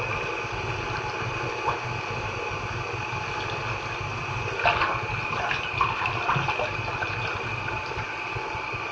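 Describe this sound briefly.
Bath tap running steadily into a filling bathtub.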